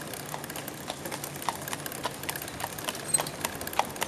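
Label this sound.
horse hooves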